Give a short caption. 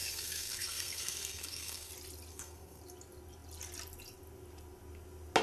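Water poured from a plastic container into an empty aluminium kadai: a loud splash as the stream hits the metal.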